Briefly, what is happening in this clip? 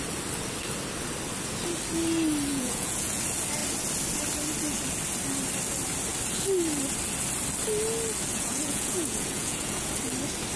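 Food sizzling on a grill grate.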